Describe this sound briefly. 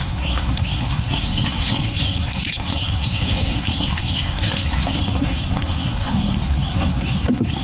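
Puppies lapping milk from a shallow plastic dish: a long run of small wet clicks.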